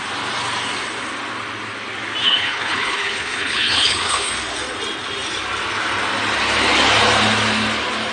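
A road vehicle passing by: a steady rushing noise that swells to its loudest about six and a half seconds in and then fades, with a couple of brief high chirps about two and a half and three and a half seconds in.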